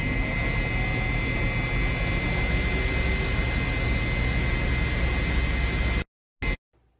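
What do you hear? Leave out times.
Factory machinery running loudly and steadily with a high steady whine.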